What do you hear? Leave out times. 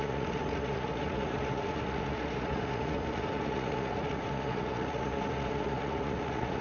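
Holtzapffel ornamental turning lathe at work: the belt-driven universal cutting frame spins its cutter into the turning wooden cylinder, cutting a spiked pattern. It gives a steady whirring rush with two steady humming tones running through it.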